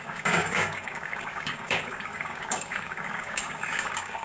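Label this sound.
cooking pot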